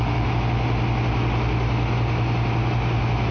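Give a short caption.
Engine of a sand-dredging water pump running steadily with a strong low hum, over the rush of water gushing from the discharge pipe and the hose jet.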